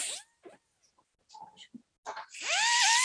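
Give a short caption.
Polishing disc on a low-speed dental contra-angle handpiece, run in two short bursts against composite veneers. Each burst spins up with a rising whine over a hiss, holds briefly and winds down.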